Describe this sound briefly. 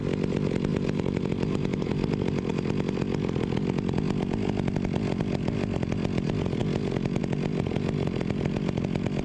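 Chainsaw running under load, cutting a notch into an oak trunk. It runs steadily for nearly the whole time.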